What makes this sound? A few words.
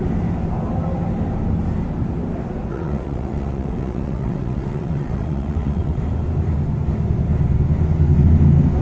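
vehicle engine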